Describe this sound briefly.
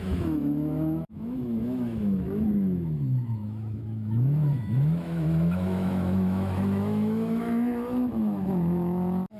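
Rally car engine at full throttle, its revs climbing and dropping again and again as it shifts up through the gears while passing at speed.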